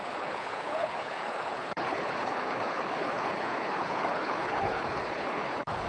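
Floodwater rushing in a steady wash of water noise, broken by two very brief dropouts about one and a half and five and a half seconds in.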